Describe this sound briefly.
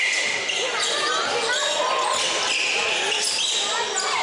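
A basketball being dribbled on a hardwood gym floor, with sneakers squeaking and indistinct shouts from players and onlookers, all echoing in a large gym.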